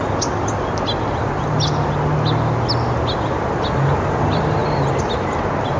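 Small birds chirping: many short, high chirps scattered throughout, over steady outdoor background noise. A low steady hum comes and goes underneath.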